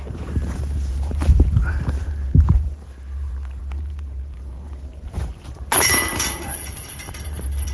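Disc golf putt striking the basket's metal chains about six seconds in: a sudden metallic crash that rings on briefly as the disc drops into the basket. Before it, footsteps and rustling on the forest floor with a couple of dull knocks.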